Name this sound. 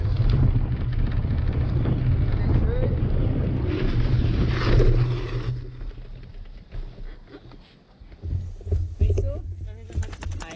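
bicycle riding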